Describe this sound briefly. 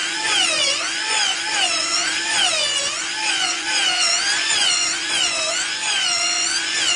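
Handheld electric planer shaving a hardwood slab. Its motor whine dips and rises in pitch with each pass as the blades bite and ease off.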